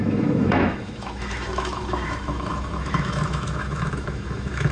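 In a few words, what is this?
jars and spoon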